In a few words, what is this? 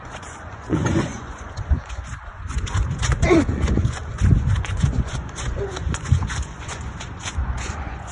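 footsteps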